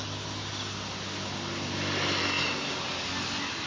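An engine running steadily, growing louder for a moment about two seconds in.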